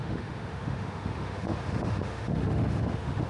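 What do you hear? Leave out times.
Road traffic going by on a city bridge.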